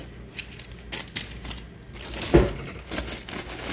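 Plastic-wrapped insulation liner of a cardboard meal-kit box crinkling and rustling as a hand rummages inside it, with a single louder dull thump about two seconds in.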